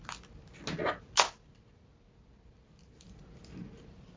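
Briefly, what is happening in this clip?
Plastic clicks and knocks of a Toshiba A3013T flip phone being handled: folded shut, turned over in the hand and flipped open again. Sharp clicks come in short clusters.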